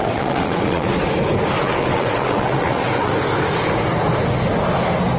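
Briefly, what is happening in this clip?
Aircraft engines running loud and steady.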